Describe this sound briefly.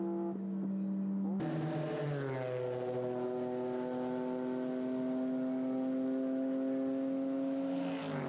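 Porsche 996 GT3 race cars' 3.6-litre flat-six engines at high revs as several cars come by one after another.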